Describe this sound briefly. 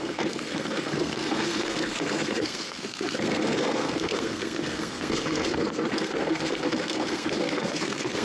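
Mountain bike descending a rough enduro trail over roots and rocks: a constant rushing noise from the ride, broken briefly several times, with frequent knocks and rattles as the tyres and frame hit the obstacles.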